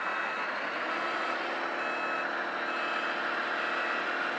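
Reversing beeper on a radio-controlled scale truck's sound module, beeping steadily over and over: the warning that the truck is backing up.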